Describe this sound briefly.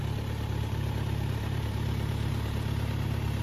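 Kawasaki Z900RS inline-four engine breathing through a Yoshimura hand-bent one-piece exhaust, idling steadily.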